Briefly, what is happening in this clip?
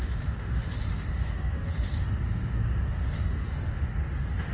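Outdoor ambience.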